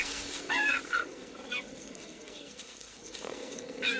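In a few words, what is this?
cheetah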